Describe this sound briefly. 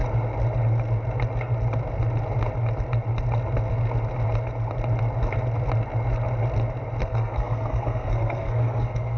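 Bicycle rolling over a concrete sidewalk, heard through a handlebar-mounted GoPro: a steady low rumble of tyre and handlebar vibration with frequent small rattles and knocks.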